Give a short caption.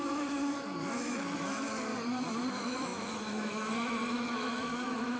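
Radio-controlled racing boat engines running at full throttle.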